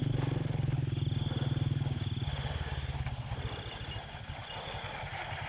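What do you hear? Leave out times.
Outdoor ambience with a low rumble that swells and fades and a steady, pulsing insect buzz, broken by a few sharp clicks from a baitcasting reel.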